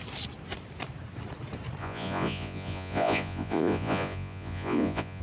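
Steady high-pitched drone of insects in tropical undergrowth, with a few brief louder sounds about three to four and a half seconds in.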